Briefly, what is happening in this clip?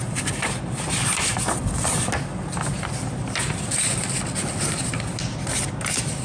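Paper instruction sheet being handled, folded and flipped over.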